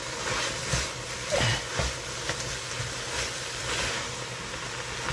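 Chicken and vegetables sizzling in a hot Dutch oven while a spatula stirs them, with scrapes and soft knocks of the spatula against the pot every second or so.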